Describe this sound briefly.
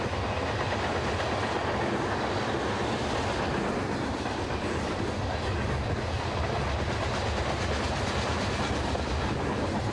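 Freight train cars rolling past, steel wheels running on the rails in a steady, continuous noise.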